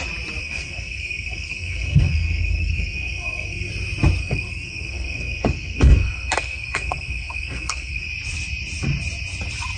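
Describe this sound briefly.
Steady trilling of a night insect chorus.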